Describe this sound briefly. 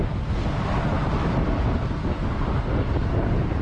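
A boat's outboard motor running steadily underway, a constant low hum, with water rushing along the hull and wind on the microphone.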